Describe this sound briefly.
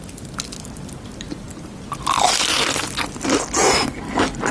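Close-miked crunching and chewing of battered deep-fried chili peppers (gochu-twigim), the crisp batter crackling with each bite, with wet mouth sounds between.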